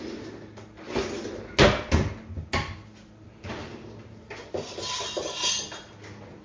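Glasses and bowls being handled on a countertop: several sharp clinks and knocks, the loudest a little over a second in, with a brief rustling stretch before another knock near the end.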